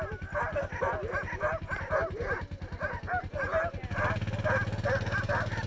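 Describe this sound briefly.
A yard of sled dogs (huskies) barking and yipping excitedly all at once, many overlapping high calls with no break, as a harnessed team waits to pull.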